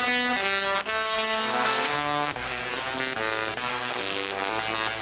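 A pair of singing Tesla coils playing a tune, the sparks buzzing out each note as a harsh, electric tone that steps from pitch to pitch.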